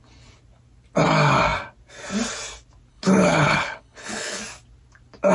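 A man exhaling hard with a short, falling voiced groan on each dumbbell rep, three times about two seconds apart, with a quieter breath after each: effortful breathing while lifting weights.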